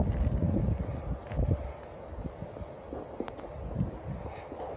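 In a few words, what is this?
wind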